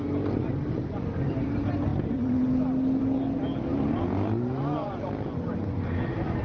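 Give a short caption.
Suzuki SV650S V-twin engine revving up and dropping back over and over as the motorcycle is ridden hard through tight turns.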